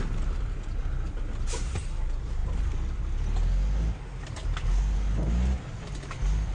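Diesel engine of an International Paystar 5000 tractor truck, a Cummins ISX15, running as the rig moves slowly, heard from inside the cab with a few rattles and clicks. Near the end the engine note steps up and down a few times.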